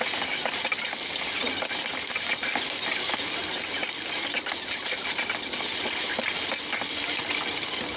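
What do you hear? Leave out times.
Glutinous rice and Chinese sausage stir-frying in a steel wok: steady sizzling with frequent scraping and tapping of a metal spatula against the wok as the rice is turned.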